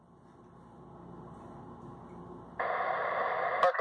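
Two-way radio dispatch channel in the pause between transmissions: faint low background noise, then about three seconds in the channel opens with a sudden loud burst of static hiss lasting about a second, ending in a click just before the dispatcher speaks again.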